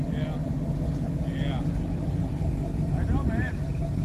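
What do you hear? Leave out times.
A car engine idling steadily.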